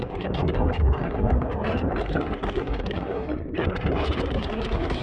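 Wind buffeting the microphone: a rough, rumbling noise that rises and falls in gusts, with a brief lull about three and a half seconds in.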